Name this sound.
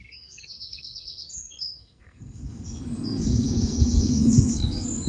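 birds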